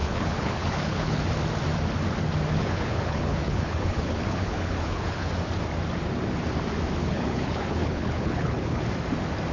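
Steady low hum of a large Oceanfast motor yacht's engines as it cruises past, mixed with a constant wash of wind and water noise.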